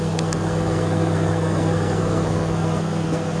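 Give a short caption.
Microwave oven running at full power, a steady electrical hum with its fan, the magnetron fed through a 1.08 µF high-voltage capacitor and drawing 6 amps from the mains.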